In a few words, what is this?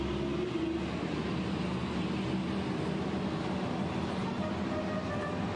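traffic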